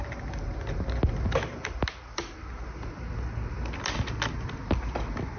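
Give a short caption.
Light, sharp plastic clicks, about ten of them at uneven intervals, as a 2018 MacBook Pro's spacebar keycap is pressed down onto its butterfly mechanism and its clips are snapped into place.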